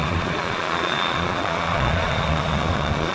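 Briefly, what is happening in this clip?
Embraer E170 regional jet taxiing on its two turbofan engines at low thrust: a steady jet whine with several high tones over a broad rush.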